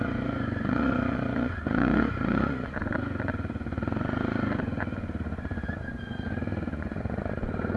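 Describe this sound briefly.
Honda XR 250 Tornado's single-cylinder four-stroke engine, bored out to 280 cc and fitted with a ProTork Powercore exhaust, idling steadily.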